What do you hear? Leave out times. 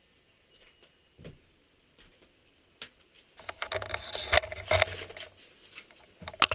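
Clattering knocks and rattles of a walk-behind lawn mower being handled and rolled, picked up by a camera clamped to its handlebar.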